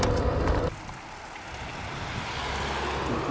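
Background noise of a covert surveillance recording: loud and muffled at first, then about half a second in it cuts to a quieter steady hiss with a low hum that slowly grows louder.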